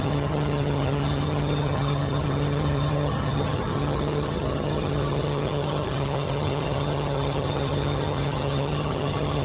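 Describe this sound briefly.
Kubota BX2380 tractor's three-cylinder diesel running at a steady working speed, driving a front-mounted Kubota BX2816 snowblower that is throwing snow.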